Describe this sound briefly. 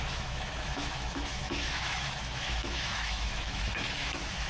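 Rajma and potato curry cooking in a pan while a spoon stirs it, with a steady sizzle and frequent sharp clicks of the spoon against the pan.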